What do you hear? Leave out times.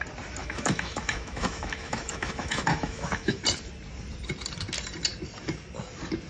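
Light, irregular metallic clicks and taps of two-stroke motorcycle engine parts being handled and fitted on a bare aluminium crankcase during assembly.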